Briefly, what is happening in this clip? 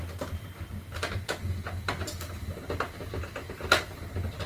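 Irregular clicks, taps and knocks of hard plastic parts and a screwdriver as a Roomba robot vacuum's housing and bumper are worked apart by hand, over a steady low hum.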